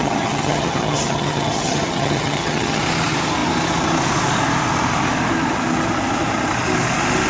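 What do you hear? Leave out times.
Steady road-traffic noise.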